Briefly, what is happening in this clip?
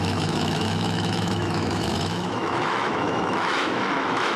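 Two Top Alcohol Funny Cars' alcohol-burning V8 engines running loud and steady at the starting line.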